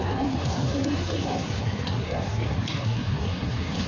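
Slices of bread frying in hot oil in a pan: a steady sizzle with scattered small pops and crackles, while tongs lift and turn one slice.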